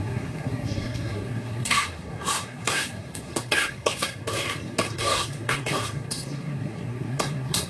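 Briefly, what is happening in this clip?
A utensil scraping and knocking against the inside of a wok as stir-fried vegetables are pushed out onto a plate.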